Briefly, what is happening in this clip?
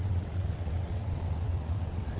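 Steady rush of a small waterfall pouring over a spillway, with a deep constant rumble underneath.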